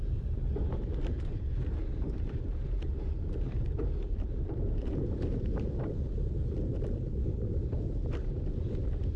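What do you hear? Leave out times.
Wind buffeting the camera microphone while riding a cyclocross bike: a steady low rumble, with scattered clicks and rattles throughout.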